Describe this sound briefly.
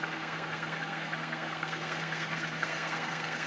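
Saturn microwave oven running on high power during a heating test.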